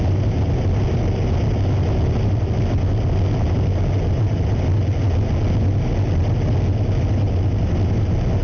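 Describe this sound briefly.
Car engine running hard at high revs, heard from inside the cabin over a heavy low rumble.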